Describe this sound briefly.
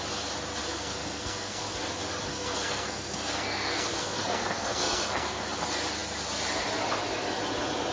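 Canister vacuum cleaner running steadily at full suction, a constant loud whooshing drone as the floor is vacuumed.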